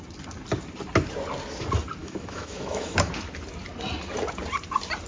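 Three-week-old American Bully puppies at a pad of wet mush: a few sharp taps in the first seconds, then from about four seconds in, short high puppy squeaks.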